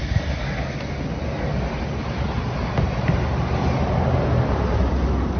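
Low, steady rumble of a motor vehicle engine, growing gradually louder.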